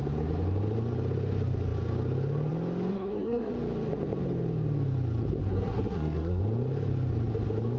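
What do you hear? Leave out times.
Supercharged LS3 6.2-litre V8 idling through a custom stainless steel dual exhaust and being revved repeatedly in place. Four revs climb high and fall back to idle, with a few smaller blips between them.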